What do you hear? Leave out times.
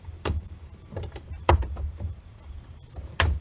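Irregular knocks, clunks and scrapes of a truck's lower radiator fan shroud being handled and worked loose in the engine bay.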